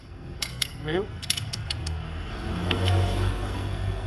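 Metal spoon clinking and scraping against a tin can as wet cat food is scooped out, a quick run of sharp clicks in the first two seconds. A short rising cat meow comes about a second in, and a low rumble swells near the end.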